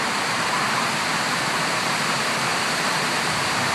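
Strong wind rushing through the leafy crowns of tall trees, a steady rustling hiss: the gusty wind ahead of a thunderstorm.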